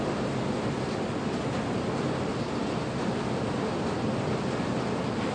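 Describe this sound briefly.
Steady rushing of water, an even hiss with no break.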